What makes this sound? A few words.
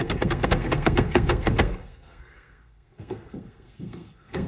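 steering wheel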